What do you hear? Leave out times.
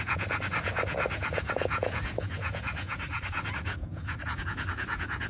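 Newborn French Bulldog puppy suckling at its mother's teat: rapid wet sucking and smacking.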